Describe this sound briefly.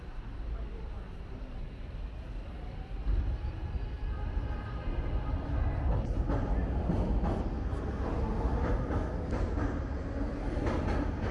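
Market–Frankford Line elevated train running over the steel El structure.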